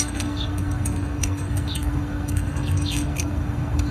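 Scattered light metallic clicks and clinks of small hardware being handled: a copper sleeve, nuts and washers on threaded rod being shifted and centred by hand, over a steady low hum.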